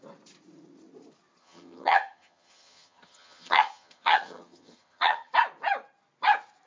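English springer spaniel puppy barking in play at a brush: one bark about one and a half seconds in, then six more in quick succession over the next three seconds.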